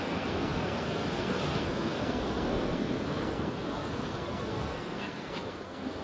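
Sea surf breaking and washing among the boulders of a rock jetty, a steady rushing of water, with wind rumbling on the microphone.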